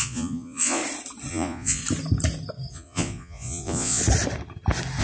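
A person chewing fried fish close to the microphone: irregular wet mouth sounds and lip smacks, with a few sharp clicks.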